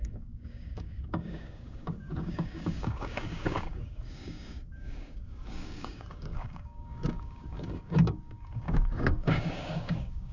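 Hand ratchet wrench clicking in short runs as a truck's rear-seat mounting bolt is worked by hand, with scattered knocks of metal on the seat bracket.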